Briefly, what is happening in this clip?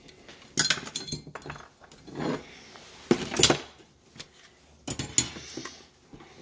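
Metal screws and a screwdriver clinking, and the plastic housing of a mobility scooter joystick controller clattering as it is taken apart. A few sharp clinks and rattles come at irregular moments.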